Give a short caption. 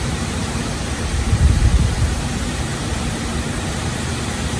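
Heavy rain falling steadily, a dense even hiss, broken by a few brief low rumbles.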